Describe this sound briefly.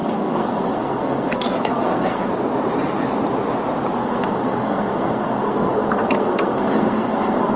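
Steady hiss of woodland background noise, with a few faint short clicks and rustles scattered through it.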